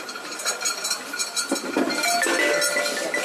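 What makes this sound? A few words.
metal clinking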